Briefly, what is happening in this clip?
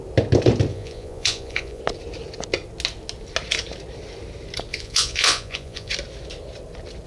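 Tape and plastic wrapping being peeled and torn off a battery pack by hand, with scattered sharp crackles and clicks and the snip and tap of wire cutters.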